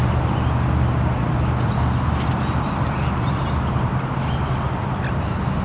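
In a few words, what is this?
magpie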